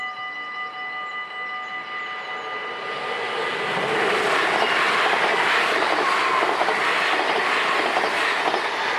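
Mechanical bells of a Dutch automatic half-barrier level crossing ringing continuously while an NS VIRM double-deck electric train passes. The train's wheel and carriage noise swells from about two and a half seconds in, stays loud for several seconds and falls away near the end, with the bells still ringing.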